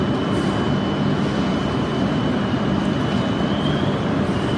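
Steady rushing hum of railway machinery on a Shinkansen station platform, with a thin high whine held on top; no change in level.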